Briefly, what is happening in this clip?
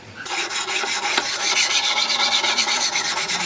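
Whetstone of a guided-angle knife sharpening jig rubbed rapidly back and forth along a steel blade's edge.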